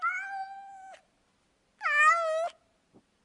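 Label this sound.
cat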